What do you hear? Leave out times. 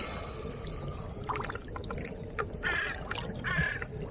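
Kayak paddle strokes dipping and splashing in lake water, with water lapping and wind on the microphone.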